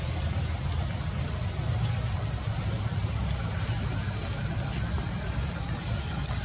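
Steady high-pitched insect chorus, crickets or cicadas, over a low rumble.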